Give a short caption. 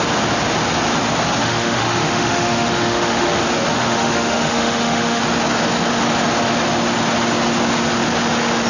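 Electric commuter trains in a large station.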